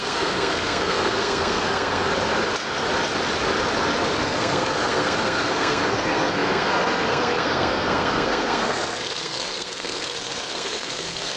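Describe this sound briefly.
Electric model trains running on layout track: a steady rolling whir of wheels and motors.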